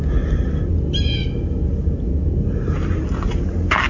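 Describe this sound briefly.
Footsteps crunching on frosty ground as scattered short crunches and clicks, over a steady low rumble of outdoor air.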